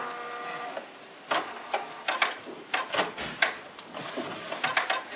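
Canon PIXMA MG2250 inkjet printer running its power-on initialisation: a steady motor whine for about the first second, then a series of clicks and clacks as the mechanism moves and the printer checks its cartridges.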